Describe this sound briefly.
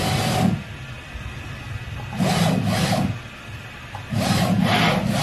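The CoreXY printer's NEMA 17 stepper motors drive the X carriage along its steel rods on GT2 timing belts.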